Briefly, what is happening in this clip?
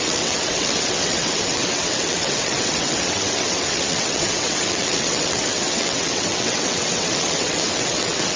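Rocky mountain river rushing through a shallow run, a steady, even rush of water over stones.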